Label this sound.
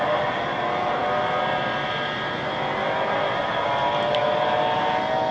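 drag car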